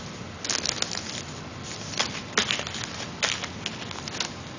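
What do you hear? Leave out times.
A young cat biting and tearing at Christmas wrapping paper.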